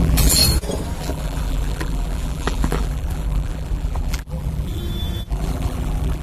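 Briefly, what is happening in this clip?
Metal tool and bolt clinks as the oil-filter cover is unbolted from a Hero Karizma motorcycle engine.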